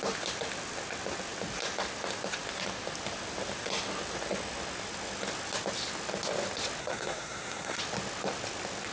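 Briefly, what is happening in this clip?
Cardboard jigsaw puzzle pieces being picked up, slid and set down on a wooden surface by hand: a scattered run of light clicks and taps.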